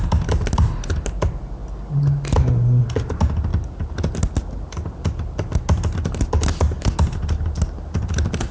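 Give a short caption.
Typing on a computer keyboard: a rapid, irregular run of key clicks throughout.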